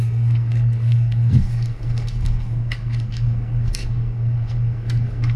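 Scattered light clicks and ticks from the parts of a Penn Spinfisher 750SSM spinning reel being worked by hand, its corroded crosswind gear stuck, over a steady low hum.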